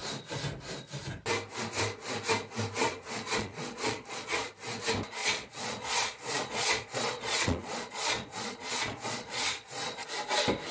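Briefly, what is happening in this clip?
Homemade Roubo frame saw cutting a log by hand, with its long toothed blade rasping through the wood in push-pull strokes. It starts with a few short, halting strokes.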